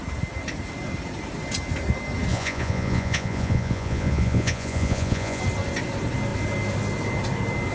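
New South Wales C36 class steam locomotive 3642 close by, with a low rumble, scattered metallic clanks and a thin steady whine. Near the end come hissing beats of steam, about two a second.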